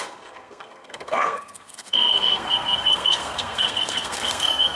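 A dog gives one short yip about a second in. From about two seconds in, a steady outdoor background starts, with a bird chirping rapidly on one high note.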